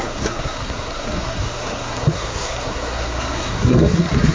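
Exhaust of a Subaru Legacy Outback 2.5i's EJ25 flat-four boxer engine idling steadily at the tailpipes, with a louder, uneven low rumble about three and a half seconds in.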